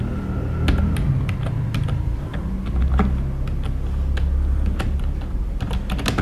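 Computer keyboard typing: irregular keystroke clicks with short pauses, coming in a quicker run near the end, over a low steady hum.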